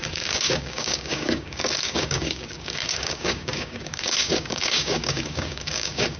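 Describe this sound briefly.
Slime being handled by hand.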